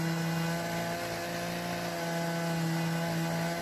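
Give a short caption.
Two-stroke chainsaw running at full throttle under load, ripping lengthwise through a large log in a chainsaw mill.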